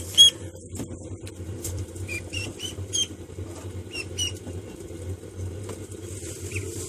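Downy yellow baby bird giving short, high peeps, a quick cluster right at the start and scattered single peeps after that.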